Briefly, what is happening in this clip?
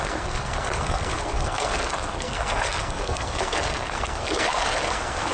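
Rice in tomato broth bubbling in a metal pot.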